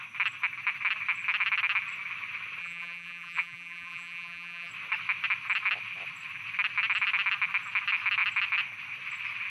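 A chorus of frogs calling in bouts of rapid, pulsed croaks. There is a lull from about one and a half to four and a half seconds in, broken by a single call, and the densest bout comes near the end.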